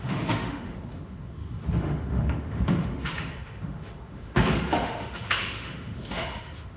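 Knocks and rattles of a hand truck and a stack of chairs inside a sheet-metal moving cart as the load is set down and the hand truck is backed out over the metal ramp. About six thumps, the loudest about four and a half seconds in.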